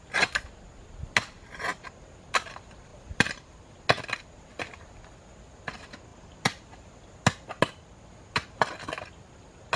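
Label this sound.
digging tool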